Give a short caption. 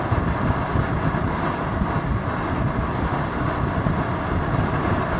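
A vehicle running steadily.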